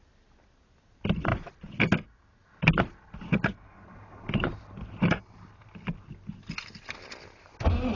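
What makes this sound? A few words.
car starter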